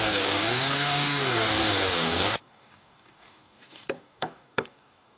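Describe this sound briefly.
Chainsaw running under load in an Alaskan chainsaw mill, ripping a log lengthwise into a slab; the engine pitch sags and recovers again and again as it cuts.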